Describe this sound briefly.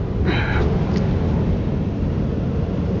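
Steady rumble of surf and wind buffeting the microphone on a rocky seashore.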